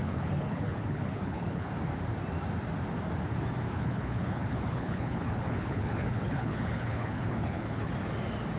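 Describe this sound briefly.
Steady, even hum of city street traffic.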